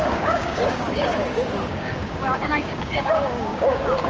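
A dog barking and yipping among people's voices, with a quick run of yips about two and a half seconds in.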